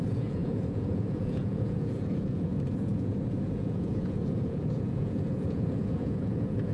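Steady low rumble of jet engines and rushing air heard inside the cabin of an Airbus A320 in flight shortly after takeoff.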